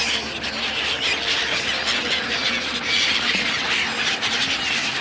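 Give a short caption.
A large flock of migratory birds calling, many short squawks and cries overlapping in a dense continuous chatter, with a steady low hum beneath.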